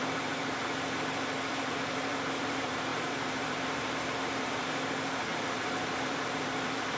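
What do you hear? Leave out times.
Toyota 2GR-FE 3.5-litre V6 in a 2010 Camry with 161,500 miles, idling steadily while warming up after a cold start: an even hum with a steady hiss and no knocks or changes in speed.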